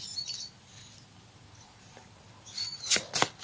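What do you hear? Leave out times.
Pokémon trading cards from a freshly opened booster pack being handled and slid through in the hands.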